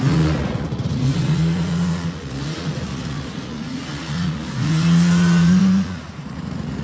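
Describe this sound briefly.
A 49-year-old John Deere snowmobile's two-stroke engine revving up and easing off over and over as the sled is ridden around in laps, getting louder as it comes close and fading as it pulls away.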